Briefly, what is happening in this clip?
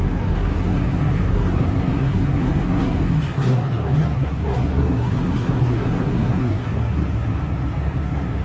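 Isuzu Forward dump truck's diesel engine running while its hydraulic hoist raises the loaded tipper body to dump soil. The engine note shifts several times along the way.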